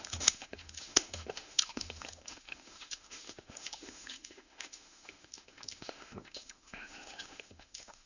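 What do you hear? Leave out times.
Close-miked open-mouth chewing and lip smacking on baked chicken and couscous, a steady run of irregular short wet clicks and bites.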